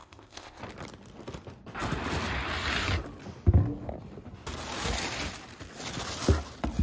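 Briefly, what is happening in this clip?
A cardboard shipping box being unpacked by hand: scrapes, knocks and thuds as items are lifted out and set down.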